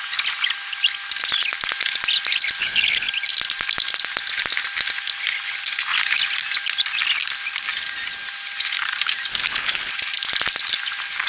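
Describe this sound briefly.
Rustling and crackling of a plastic roofing sheet being handled, with many small sharp clicks.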